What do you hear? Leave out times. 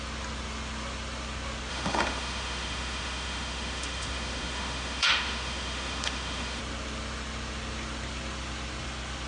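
Steady low machine hum.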